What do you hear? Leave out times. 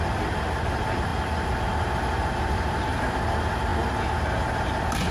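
JR East KiHa 110 series diesel railcar idling at the platform, a steady low rumble.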